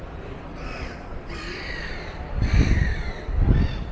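A crow cawing about four times in short harsh calls over a low street rumble, with two louder low thumps near the end.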